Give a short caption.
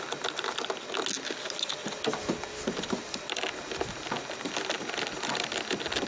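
Rapid run of small, light clicks from a hand tool working on the 7-millimetre bolts behind the plastic door-handle flap of a Honda Ridgeline's interior door panel.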